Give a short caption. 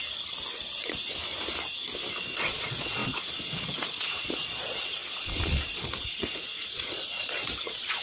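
Steady insect trilling, with scattered sharp clicks and taps of spoons and snail shells against plates.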